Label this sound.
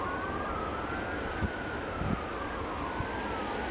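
siren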